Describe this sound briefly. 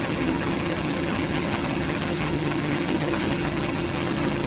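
Old metal lathe running under power at slow speed, a steady rumbling drone from its worn spindle bearings and gearbox, while a vertical shear tool takes a light finishing cut on hot-rolled steel.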